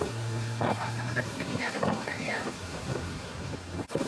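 Motorboat engine running with a steady low drone while the boat is underway, with wind buffeting the microphone in gusts.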